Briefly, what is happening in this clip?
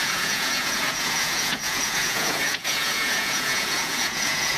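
Large sawmill band saw running and ripping a fresh log into planks, a steady high, noisy sound.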